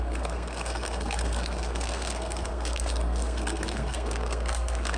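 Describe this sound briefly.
Small clear plastic baggie being opened and rummaged through by hand, crinkling with irregular light crackles and clicks.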